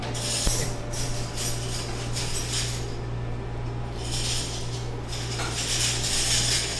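Kitchen food preparation: handling with light clinks of utensils and dishes, heard as repeated short bursts of rustling and scraping over a steady low hum.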